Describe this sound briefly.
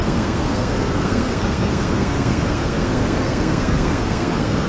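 Big waterfall: a steady, unbroken rush of falling water, deep and full, with no change throughout.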